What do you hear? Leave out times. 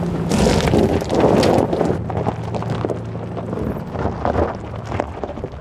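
Mercedes-Benz G 580 electric G-Class crawling over loose rocky gravel.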